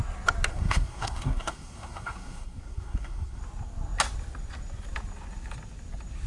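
Cable and connector handled against a plastic charging-station base as the cable is pressed into its clips: scattered light plastic clicks and taps, one sharper click a little after four seconds in, over a steady low rumble.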